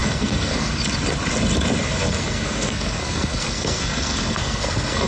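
Mahindra Thar driving off-road: a steady low rumble with wind buffeting the microphone, and scattered knocks and rattles, the sharpest about three and a half seconds in.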